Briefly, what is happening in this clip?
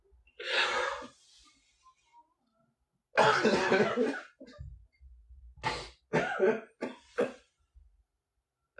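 A person's voice in a series of loud, harsh, cough-like outbursts, several bursts with short silences between them.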